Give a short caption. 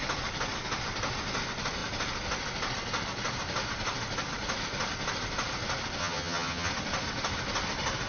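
DJI Phantom quadcopter's motors and propellers buzzing steadily in flight, picked up by the camera it carries.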